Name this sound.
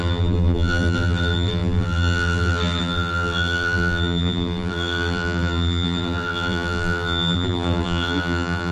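freight train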